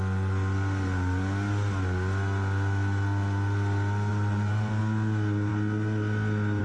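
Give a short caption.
Arctic Cat Wildcat Trail 700 side-by-side's single-cylinder engine heard from inside the cab while driving off-road, revving up and down.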